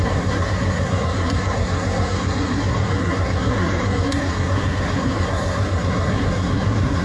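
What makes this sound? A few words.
diesel locomotive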